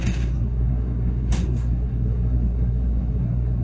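Tomato-based vegetable juice pouring from a glass bottle into a glass measuring cup, with two faint clinks of glass on glass about one and a half seconds in, over a steady low hum.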